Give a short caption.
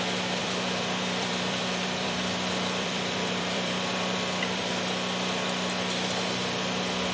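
Engine running steadily at a constant speed: a loud, even hum that does not change in pitch.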